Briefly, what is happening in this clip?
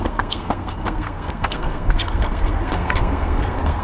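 Close-miked chewing and mouth sounds of someone eating, with irregular small crunches and clicks. A low steady hum runs underneath.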